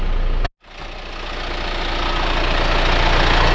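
Pickup truck on the move: engine and road noise with a steady low rumble, cut off abruptly under half a second in, then tyre and road noise building steadily louder.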